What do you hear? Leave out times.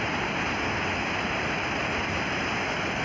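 Floodwater pouring through open dam spillway gates: a loud, steady rushing of water.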